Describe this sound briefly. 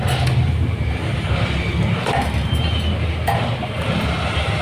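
A few sharp taps of a white-breasted waterhen's beak striking a wooden plank as it pecks at food, over a steady low mechanical rumble.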